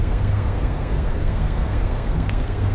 George St, Reading, UK - Walk across Caversham Weir to Reading Bridge
A saunter across Caversham weir and lock, then along the towpath and ending on Reading Bridge (location marked on map). Recorded using a spaced pair of Sennheiser 8020s and a SD MixPre6.
18 September, 12:35